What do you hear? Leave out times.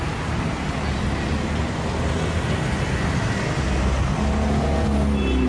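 Street traffic.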